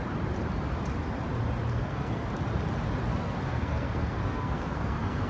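Steady low urban background rumble with no distinct bird calls.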